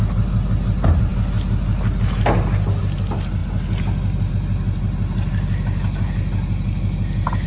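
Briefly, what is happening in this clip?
A dually pickup truck's engine idling steadily.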